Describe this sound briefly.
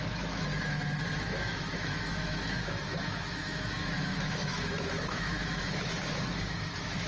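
Hydraulic demolition excavator's diesel engine running steadily, its note swelling under load several times as the arm works at the concrete frame.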